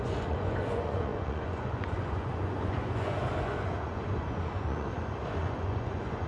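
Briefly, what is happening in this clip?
Freight train of high-sided open-top cars rolling past: steady rumble of wheels on rail.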